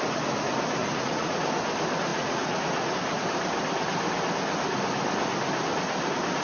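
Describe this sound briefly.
Richpeace computerized multi-needle quilting machines running, a steady dense mechanical clatter of many needles stitching at once.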